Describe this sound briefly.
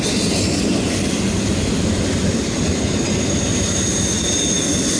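Double-stack intermodal container train rolling past, its steel wheels giving a steady rumble on the rails.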